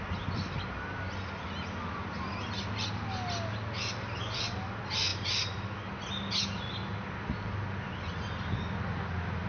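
Birds calling in short chirps and squawks, busiest and loudest in the middle, over a steady low drone from the diesel engines of a distant Adelaide Metro 3000-series railcar set.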